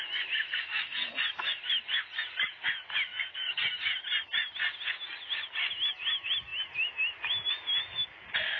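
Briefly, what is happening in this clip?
Puppies squealing and yelping while play-fighting.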